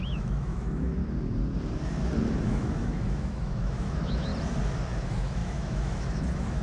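Outdoor ambience: a steady low rumble with a few brief high chirps.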